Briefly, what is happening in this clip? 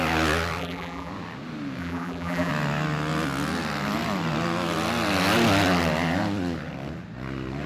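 Motocross motorcycle engines revving up and down over and over, the pitch climbing and falling as the bikes are ridden hard.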